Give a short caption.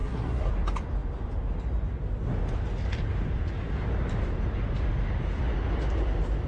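Low rumble of wind on the microphone and passing street traffic.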